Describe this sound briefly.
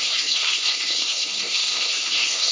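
Cut onions sizzling steadily in hot desi ghee in a pressure cooker, a loud even hiss of frying.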